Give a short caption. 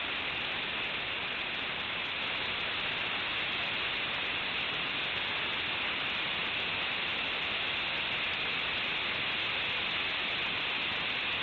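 Loud, steady rush of wind and road noise on the action camera's microphone of a motorcycle riding at road speed.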